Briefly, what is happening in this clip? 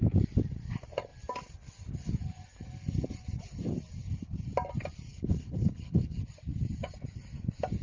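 Gusty wind buffeting the microphone, with scattered clicks and knocks.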